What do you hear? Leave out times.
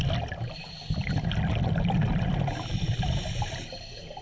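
Scuba diver breathing underwater through a regulator.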